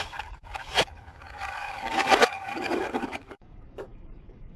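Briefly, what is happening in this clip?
A toy car rolling and scraping down a plastic jump ramp, with several sharp knocks as it clatters against the track and lands.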